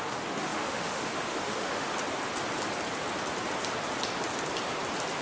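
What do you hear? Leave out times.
Steady rain on a window: an even hiss of rainfall with scattered sharp drop ticks against the glass.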